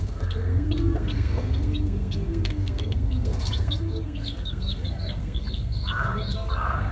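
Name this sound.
chick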